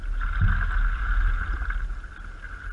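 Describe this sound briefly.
Stand-up paddleboard being paddled through calm water.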